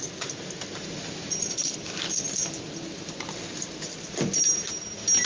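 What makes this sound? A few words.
dog tags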